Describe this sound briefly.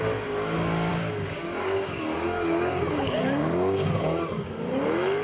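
Toyota GT86 drift car's engine revving up and down over and over in quick rising and falling sweeps as the car slides sideways, with tyres skidding on the wet surface.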